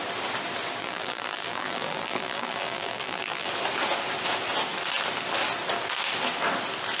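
Crisp crust of a wheat sourdough loaf crackling as hands squeeze it: a run of irregular small crackles and snaps, with a few louder clusters.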